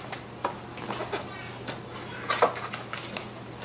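Light handling noise: scattered small clicks and rustles as a clear plastic tape dispenser is picked up and handled, over a faint steady hum.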